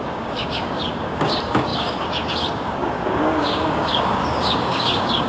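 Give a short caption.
House sparrows chirping.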